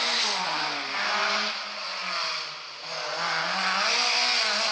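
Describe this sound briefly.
Historic rally cars passing one after another at full throttle, among them an early Porsche 911 and a Mk1 Ford Escort. The engine note repeatedly climbs high and drops through gear changes and lifts.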